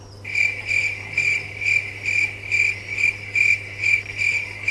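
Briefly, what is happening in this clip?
A cricket chirping.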